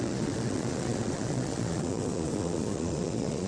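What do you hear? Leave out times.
Steady low rumble of a ship at sea, from its machinery and wind across the deck.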